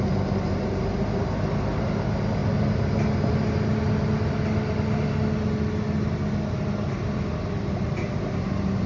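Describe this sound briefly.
City bus driving, heard from inside the passenger cabin.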